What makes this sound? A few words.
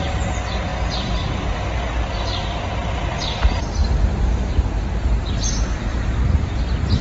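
birds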